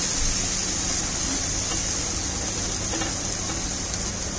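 Steady hissing sizzle from a stovetop gas tandoor, with marinated chicken pieces just laid on its hot wire grill over the gas flame.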